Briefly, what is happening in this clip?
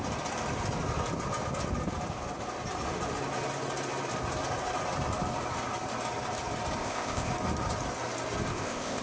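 Motorized sugarcane press running while a cane stalk is fed into it and crushed between its rollers.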